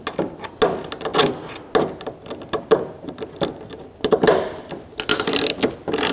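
Hand ratchet with a 7/32 Allen bit clicking in short strokes as it tightens a ladder-rack clamp bolt. The clicks come faster near the end.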